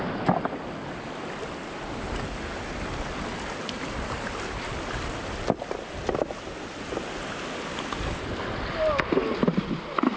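Shallow river rushing over a stony bed, with a few sharp splashes and knocks as stones are thrown into the water to build a dam. Distant voices call out near the end.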